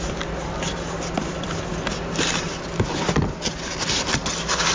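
Cardboard box being opened by hand and a foam packing insert pulled out: scattered knocks and clicks, with brief scraping and rustling of cardboard and foam, over a steady low hum.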